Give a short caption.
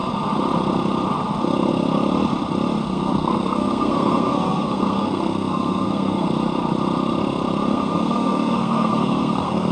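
Dirt bike engine running steadily while ridden, heard close up from on the bike, its pitch rising and falling several times with throttle changes.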